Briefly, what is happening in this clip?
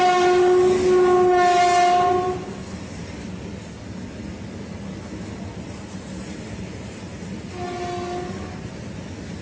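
WAG-7 electric locomotive sounding three long horn blasts as it approaches. The last blast drops slightly in pitch as the engine passes. The steady rumble and clickety-clack of its covered freight wagons rolling by follows.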